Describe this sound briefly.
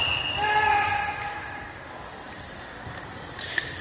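Kendo bout: bamboo shinai clacking and striking, with the fighters' kiai shouts.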